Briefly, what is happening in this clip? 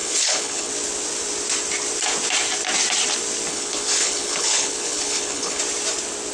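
Pancakes sizzling faintly on an electric griddle while a plastic slotted spatula scrapes and taps on the griddle plate, sliding the cooked pancakes off onto a plate in a few short clicks and scrapes, over a steady hum.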